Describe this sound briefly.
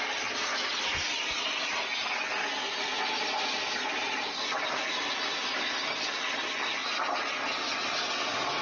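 Plasma torch of a CNC plasma table cutting sheet steel.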